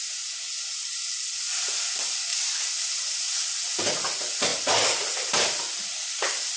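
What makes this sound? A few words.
sizzling butter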